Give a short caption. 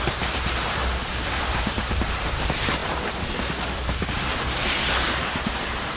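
Skis sliding over snow in a steady hiss, mixed with wind rushing across the microphone as the skier moves downhill.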